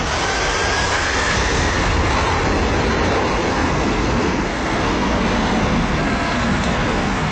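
Aeroplane passing low overhead, its engines making a loud, steady roar, with a whine rising in pitch over the first two seconds.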